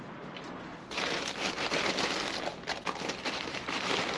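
Plastic bag rustling and crinkling loudly as it is handled, starting about a second in, full of sharp crackly clicks.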